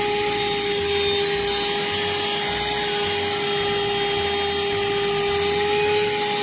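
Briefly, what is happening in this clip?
Krisbow portable car vacuum cleaner, powered from the cigarette-lighter socket, running with a steady high whine as its flat nozzle is worked over carpeted floor mats.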